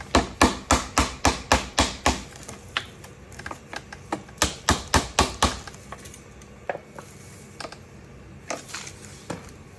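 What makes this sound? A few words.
metal tapping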